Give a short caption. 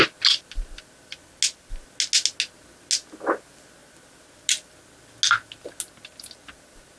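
Close-miked biting and chewing of candy.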